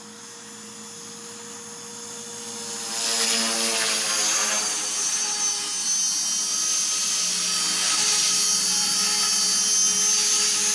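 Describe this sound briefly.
Align T-Rex 450 Pro V2 electric RC helicopter in flight: a steady whine of motor and rotor blades.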